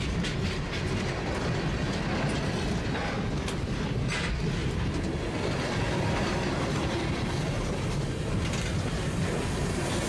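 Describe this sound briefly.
Railroad tank cars of a freight train rolling past close by: a steady rumble of wheels on rail, with irregular clicks and knocks as the wheels pass over the track.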